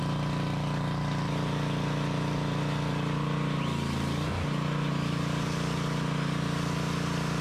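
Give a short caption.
10 hp Briggs & Stratton engine of a 5000-watt portable generator running steadily on fresh fuel after water was flushed from its fuel system.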